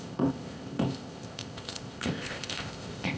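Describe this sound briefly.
Paper craft handling on a cutting mat: soft rustling and rubbing of paper pieces being glued and pressed down onto a card, with a scattering of light taps and clicks as things are picked up and set down.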